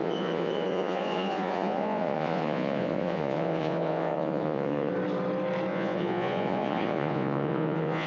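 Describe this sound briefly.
Race car engines under hard acceleration. Their pitch climbs and drops back in steps as the cars shift gears.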